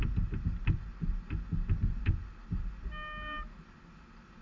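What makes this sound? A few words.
motorcycle engine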